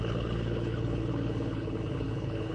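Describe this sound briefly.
A motor vehicle engine running steadily.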